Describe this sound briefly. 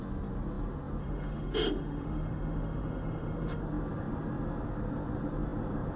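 Steady low rumble of a car driving at road speed, engine and tyre noise heard from inside the cabin.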